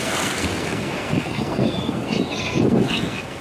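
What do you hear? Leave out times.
A scuba diver jumping from a boat into the water.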